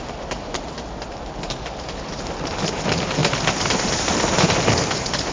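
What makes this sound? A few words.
bird wings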